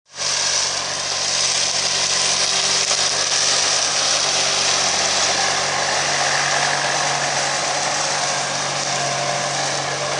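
A 100 hp Fendt tractor running steadily under load while working a Dyna-Drive soil cultivator and a front-mounted implement through a rye cover crop: an engine hum under a steady hissing, churning noise from the implements and cut crop. It starts abruptly just under half a second in.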